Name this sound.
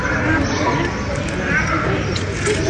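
giant otter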